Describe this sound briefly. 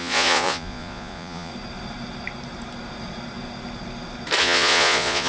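A crunchy snack being bitten and chewed and its plastic wrapper crinkling, in three short bursts, over a faint steady hum.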